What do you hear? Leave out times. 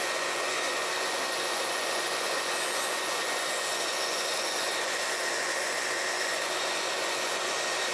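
Makita 9403 4x24 belt sander running steadily with a high whine while a wooden stick is held against its belt.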